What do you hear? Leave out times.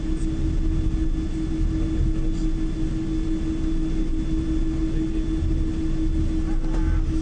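Steady airliner cabin noise while taxiing, heard from inside the cabin: a low rumble with a strong, steady hum.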